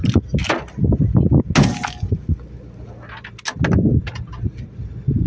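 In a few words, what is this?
gunshot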